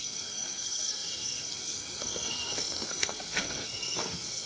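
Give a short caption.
A steady, high-pitched chorus of night insects such as crickets in the rainforest.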